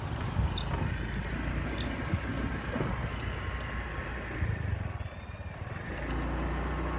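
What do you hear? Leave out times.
Motorbike engine running at low speed while being ridden, with wind and road noise.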